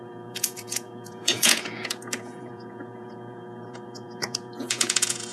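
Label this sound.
handling small parts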